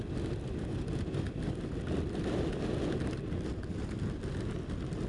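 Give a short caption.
Steady wind rush and engine drone of a BMW RT touring motorcycle cruising at an even speed, heard from the rider's position.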